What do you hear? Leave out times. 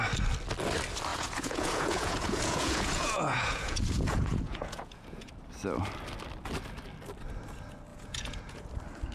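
Roll of self-adhered ice-and-water membrane being unrolled, cut and handled on a roof: irregular crinkling, scraping and clattering, loud and uneven throughout.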